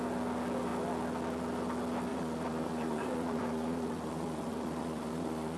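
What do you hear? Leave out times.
A Cessna light aircraft's piston engine and propeller droning steadily in flight, holding one constant pitch throughout.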